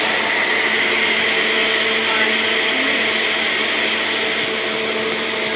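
Meditec EIL 5000 water-cooled argon ion laser running: a steady hiss and hum with a few faint held tones, easing slightly in the second half.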